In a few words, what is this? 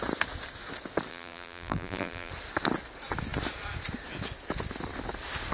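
footsteps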